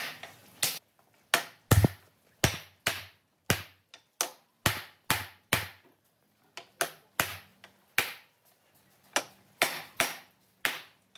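Wooden mallet knocking slats of a wooden cradle frame into their joints, a run of sharp knocks about two a second with a couple of short pauses.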